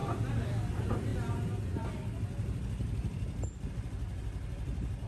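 Motor scooter engine running close by, a steady low rumble, with people talking over it; the rumble cuts off at the end.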